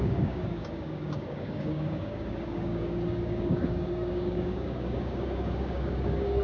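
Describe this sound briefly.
Engine of a wooden outrigger tour boat (bangka) running steadily under way, a loud continuous drone with a note that wavers slowly up and down.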